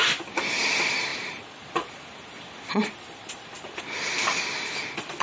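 A few light taps and knocks, with faint scrabbling, from a pet red squirrel moving over a cluttered tabletop among papers and boxes. The loudest knock comes about two and a half seconds in.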